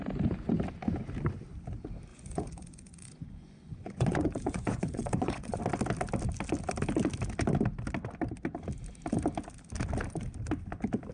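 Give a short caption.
Irregular knocks, clicks and water splashing on a fishing kayak as a hooked ray is reeled in on a heavily bent rod.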